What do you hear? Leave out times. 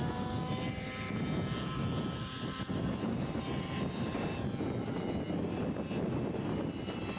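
Radio-controlled model helicopter spooling up.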